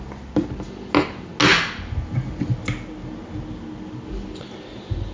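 Scissors snipping off excess braid at the hook and fly-tying tools being handled: a few sharp clicks, the loudest about one and a half seconds in, then a few faint ticks.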